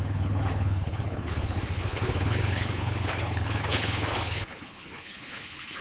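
Side-by-side UTV engine running steadily as the machine drives along a rough dirt track, a loud low drone with rattle and wind noise over it. About two-thirds through it cuts off suddenly to a quieter outdoor background with a few faint short chirps.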